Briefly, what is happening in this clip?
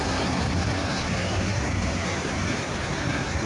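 Small mountain stream running over rocks.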